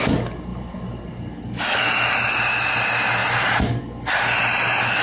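Air rushing into the open metal end of a hose on a 1925 Spencer central vacuum system in three loud bursts that start and stop sharply, the middle one about two seconds long. A steady low hum from the running turbine continues underneath.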